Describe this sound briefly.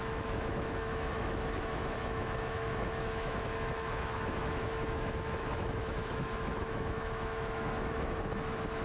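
Speedboat engine running steadily at cruising speed, a constant drone with a steady whine, under wind noise on the microphone.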